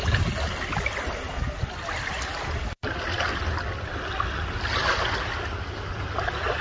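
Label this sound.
waves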